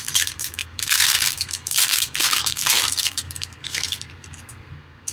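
Plastic foil wrapper of a Topps 2020 Baseball Series One card pack crinkling and crunching in the hands in a run of loud bursts, trailing off near the end.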